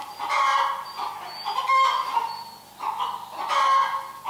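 Chickens clucking and squawking, with three loud drawn-out calls: about half a second in, about two seconds in, and a longer one from about three to four seconds in.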